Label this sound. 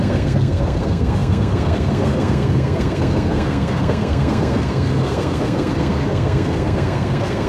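train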